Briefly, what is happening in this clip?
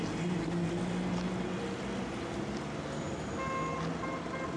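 A line of Trabants driving past one after another, their two-cylinder two-stroke engines running. Car horns toot several times.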